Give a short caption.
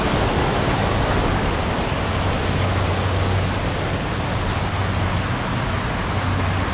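Steady rush of flowing water with a low hum underneath.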